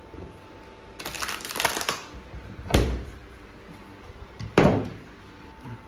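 A crackling scrape, then two sharp knocks about two seconds apart: a claw hammer prying and knocking at a melamine mould to break a cured epoxy-and-wood board free.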